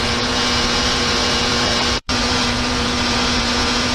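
Steady low electrical hum over a background hiss, with a brief drop to silence about two seconds in where the recording is cut and joined.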